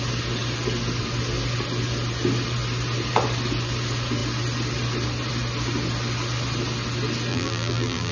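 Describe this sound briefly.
Steady, even rushing hiss with a low hum underneath, the steady noise of a small bathroom.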